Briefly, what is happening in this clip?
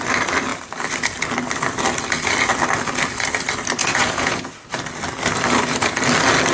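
Hand-cranked 3D-printed plastic differential turning: its plastic bevel gears click and rattle continuously as the teeth mesh.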